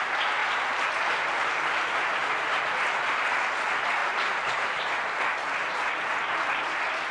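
A crowd of spectators applauding steadily, a dense sound of many hands clapping at once.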